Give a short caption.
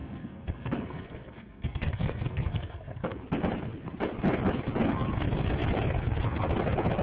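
Aerial fireworks shells bursting in a rapid string of bangs and crackles.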